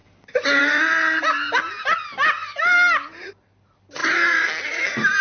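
Women laughing loudly, with high, drawn-out squeals of laughter; it breaks off abruptly about three and a half seconds in and starts again half a second later.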